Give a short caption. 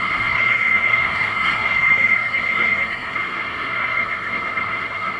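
Small two-stroke motorcycle engine, heard from the rider's seat.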